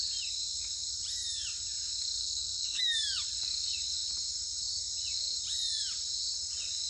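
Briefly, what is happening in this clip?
A troop of red howler monkeys calling in a loud, drawn-out chorus of roars that swells and fades in waves.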